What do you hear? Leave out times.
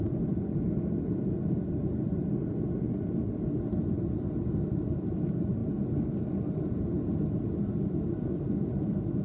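Steady, loud, low-pitched cabin noise of a Boeing 737-800 climbing after takeoff: its CFM56-7B jet engines at climb thrust and the airflow over the fuselage, heard inside the cabin.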